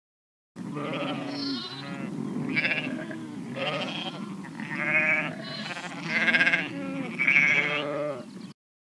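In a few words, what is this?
bleating animal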